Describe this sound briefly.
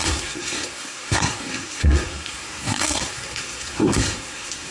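Kitchen knife cutting through a pumpkin's hard rind on a wooden board.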